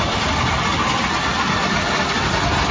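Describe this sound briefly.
Lionel No. 42 standard-gauge tinplate locomotive running on metal track with its train.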